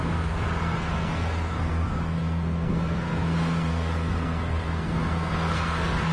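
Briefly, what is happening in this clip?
Boat's motor running steadily under way, a low even hum with a faint higher whine, over the rush and splash of water along the hull.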